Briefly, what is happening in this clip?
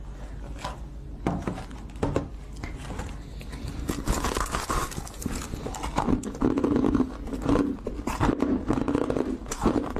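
Close-miked crunching and chewing of refrozen freezer frost: a dense, continuous stream of crisp crunches and crackles as the icy frost is bitten and chewed.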